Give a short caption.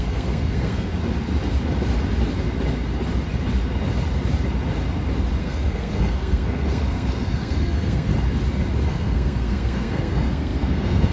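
Freight wagons of a steel train rolling past: a steady rumble of steel wheels on the rails.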